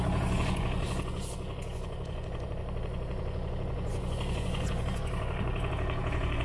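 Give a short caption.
Kubota BX25D sub-compact tractor's three-cylinder diesel idling steadily.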